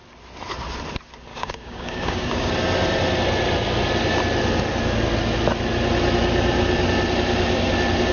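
2003 Nissan Maxima's 3.5-litre V6 idling steadily, heard close to the car's underside; the sound grows louder about one and a half seconds in and drops back near the end, with a few bumps at the start.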